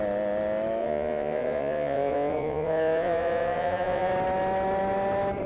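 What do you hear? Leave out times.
Vintage direct-drive two-stroke kart engine heard onboard at racing speed, its pitch climbing steadily as it accelerates down the straights.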